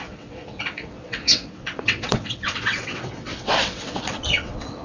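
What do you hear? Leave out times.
Budgie eating seed from a metal bowl: small scattered clicks and pecks.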